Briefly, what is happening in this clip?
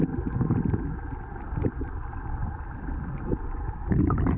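Lake water sloshing and gurgling, heard muffled from underwater, with several louder swishes.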